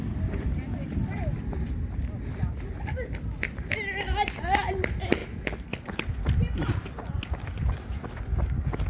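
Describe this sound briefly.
Running footsteps and the jostling rumble of a camera carried by a runner on a road.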